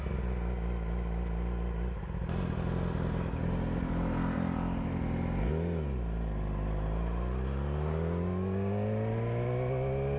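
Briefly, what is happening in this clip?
Sport motorcycle engine running at speed, with wind rushing over the helmet camera.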